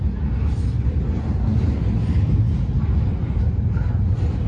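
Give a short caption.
Double-stack intermodal freight train's well cars rolling past close by: a steady heavy rumble of steel wheels on rail.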